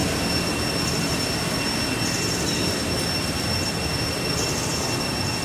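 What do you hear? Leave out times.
Steady outdoor background noise.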